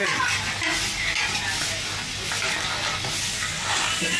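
Raw duck pieces being mixed by hand in a plastic bowl: wet squelching and slapping of meat, with a few sharper wet smacks.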